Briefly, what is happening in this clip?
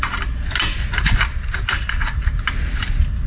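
Steel grinding-wheel guard being fitted by hand onto its mounting block: irregular small metallic clicks, taps and rattles.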